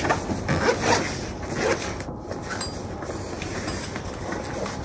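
Cloth rustling and rubbing as a person rummages at the front of his hoodie, in a few short scrapes, mostly in the first two seconds.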